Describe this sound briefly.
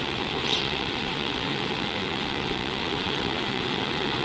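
Steady outdoor background noise with a low rumble, with a few faint, brief high chirps scattered through it.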